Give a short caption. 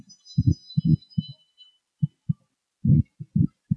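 A series of short, deep, low thuds at an uneven pace.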